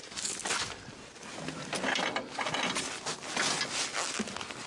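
Irregular rustling, scraping and a few light clicks of rubber hydraulic hoses being pulled and routed back through a tractor's front frame by gloved hands.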